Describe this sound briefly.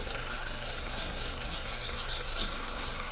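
Car engine idling steadily.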